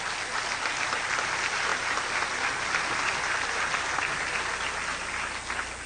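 Audience applauding, building up at the start and fading out near the end.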